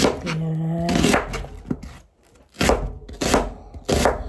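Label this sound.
knife chopping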